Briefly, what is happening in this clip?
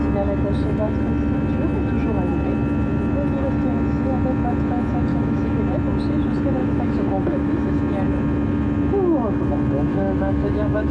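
Cabin noise of an Airbus A319 in flight: the steady drone of its engines and the airflow past the fuselage, with a low steady hum and several fainter steady tones above it.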